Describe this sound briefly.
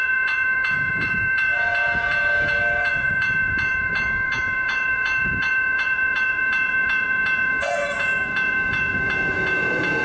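Level crossing warning bells ringing with a fast, steady repeating strike.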